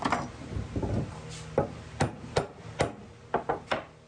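Hammer tapping a circlip into place on a universal joint's bearing cup on a Triumph Spitfire axle: a string of about eight sharp, short strikes, unevenly spaced.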